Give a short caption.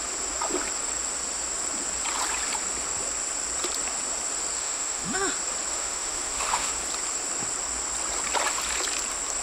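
Steady high-pitched buzz of insects over the flow of a shallow stream, with a few small splashes as hands and legs move in the water.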